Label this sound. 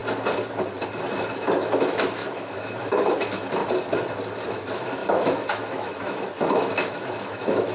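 washing machine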